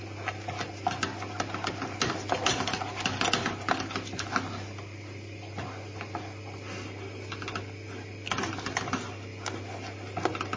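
A utensil being stirred briskly through a thick white sauce in a saucepan, knocking and scraping against the pan's sides and bottom in a quick, uneven run of clicks. The sauce is still a stiff roux-and-milk paste that needs constant stirring as milk is added.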